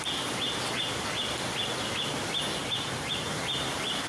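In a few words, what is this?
animal chirp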